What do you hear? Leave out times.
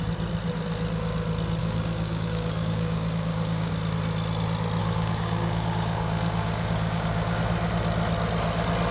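1951 McCormick-Deering W-4 tractor's four-cylinder engine running at a low idle.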